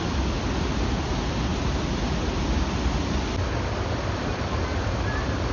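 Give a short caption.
Waterfall pouring over a wide rock wall into a shallow pool close by: a steady, unbroken rush of falling water.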